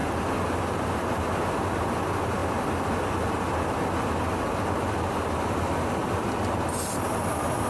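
Steady rush of airflow and engine drone inside a KC-135 tanker's boom operator pod in flight, with a low hum underneath. A short high hiss comes about seven seconds in.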